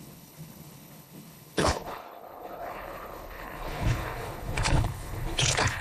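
A single rifle shot from a Ruger American Predator in 6.5 Creedmoor fitted with a muzzle brake, sharp and loud, about two seconds in. A few seconds later come several clicks and clacks of the bolt being worked to chamber the next round.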